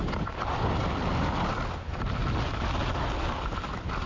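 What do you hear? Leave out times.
Wind buffeting the camera microphone during a downhill ski run.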